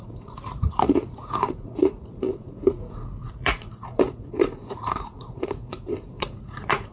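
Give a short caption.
Close-up biting and chewing of pieces of baked clay.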